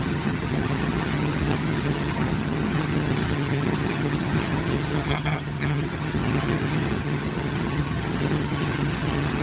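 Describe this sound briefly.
Kobelco hydraulic excavator's diesel engine running steadily under load as the machine digs gravel from the river bed and swings to load a dump truck.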